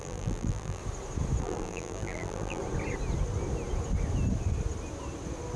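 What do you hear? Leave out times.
Wind gusting on the microphone, a rumble that swells and fades, over a steady high-pitched hum.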